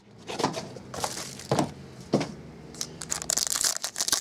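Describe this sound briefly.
Plastic wrap and a foil trading-card pack wrapper crinkling as they are handled and torn open: irregular crackling with a few sharper snaps.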